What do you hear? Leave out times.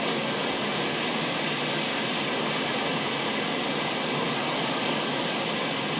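Steady hiss of air from a hot air rework station nozzle, set to 60% airflow at 480 degrees, blowing on a surface-mount MOSFET to melt its solder while the chip is soldered back onto the board.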